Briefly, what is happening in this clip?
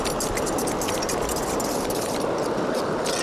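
Steady rush of river water.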